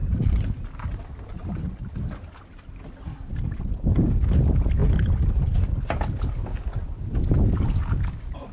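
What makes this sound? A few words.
boat knocks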